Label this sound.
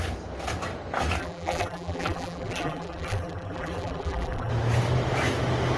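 knife scraping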